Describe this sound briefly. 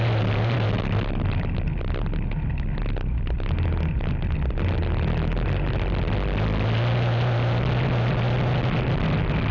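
Yamaha YF220 dirt kart engine running hard on board, loud and close with wind noise over it, its pitch rising and falling as it revs up the straights and backs off for corners.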